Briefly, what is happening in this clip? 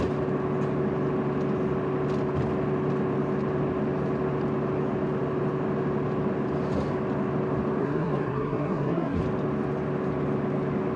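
Cabin sound of a 2010 MCI D4500CL coach with a Cummins ISM diesel, cruising at highway speed: a steady drone with a constant low hum and road noise.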